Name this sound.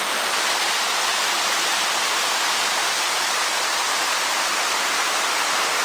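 stream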